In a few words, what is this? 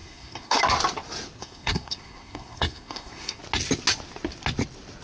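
pickaxe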